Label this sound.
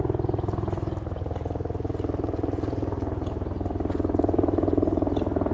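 engine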